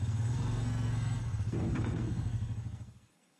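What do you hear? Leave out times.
Chainsaw at full throttle cutting through a log, its pitch wavering with the load.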